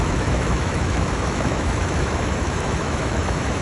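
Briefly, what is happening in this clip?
Heavy rain falling steadily.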